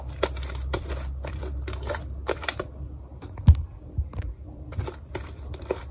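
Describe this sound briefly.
Borax-activated fluffy slime being kneaded and stretched by hand, giving irregular wet clicks and small crackling pops.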